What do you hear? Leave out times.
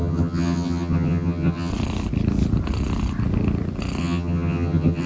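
Domestic cat purring steadily right at the microphone, a low, even, pulsing rumble that runs on without a break.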